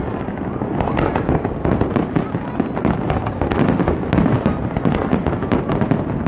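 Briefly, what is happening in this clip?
Fireworks.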